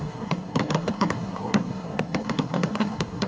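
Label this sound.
fireworks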